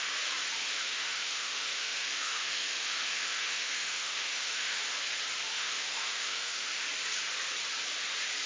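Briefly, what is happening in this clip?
Shower running: a steady, unbroken hiss of water spraying, even in level throughout.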